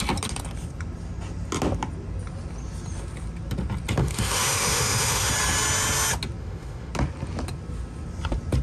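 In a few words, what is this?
power screwdriver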